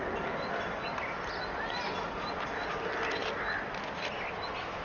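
Short bird calls and chirps over steady outdoor background hiss, with a faint high tick repeating less than a second apart.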